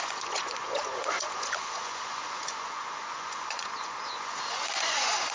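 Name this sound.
fishing tackle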